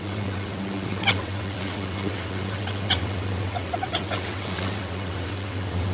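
Domestic cat chattering (cackling) at birds seen through a window: a few short, sharp chirps, one about a second in, another about three seconds in, and a quick run of several just after four seconds. A steady low hum runs underneath.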